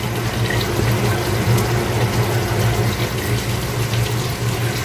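Steady low hum with a faint even hiss: background noise, with no distinct event standing out.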